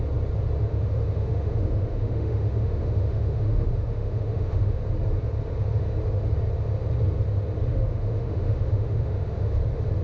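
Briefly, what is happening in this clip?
Hydraulic excavator's diesel engine running steadily, heard from inside the operator's cab as the boom and bucket are worked.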